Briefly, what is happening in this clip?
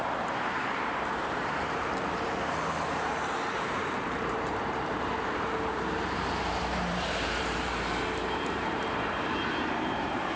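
Airbus A340-313's four CFM56 jet engines at climb power as it climbs out after takeoff.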